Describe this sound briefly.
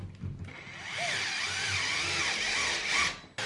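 DeWalt cordless electric screwdriver drilling a pilot hole and driving screws into a wood strip behind drywall. It runs in several short spells that stop abruptly.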